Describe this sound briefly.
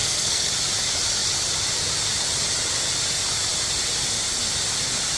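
Steady rush of a mountain stream, an even hiss strongest in the high range with a low rumble beneath.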